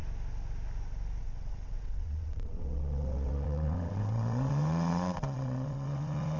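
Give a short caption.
2020 MINI JCW Countryman's turbocharged four-cylinder and exhaust accelerating through the gears in sport mode with manual shifts, kept under 4,500 rpm.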